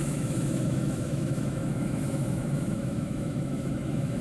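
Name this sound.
sizzling meat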